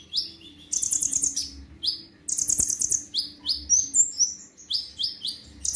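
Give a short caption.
Male kolibri ninja (konin) sunbird singing hard: rapid-fire bursts of very high, staccato notes and fast trills.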